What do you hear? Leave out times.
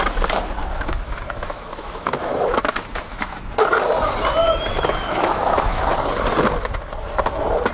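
Skateboard wheels rolling on the concrete of a skatepark bowl, a steady low rumble, with several sharp clacks of the board and trucks along the way.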